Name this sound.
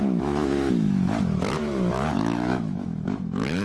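dirt bike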